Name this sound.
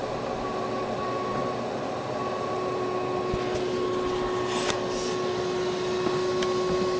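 vacuum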